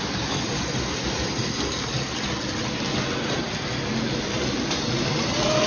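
Märklin H0 model trains running: a steady rumble of wheels rolling on metal track, with motor hum. A steady higher tone joins near the end.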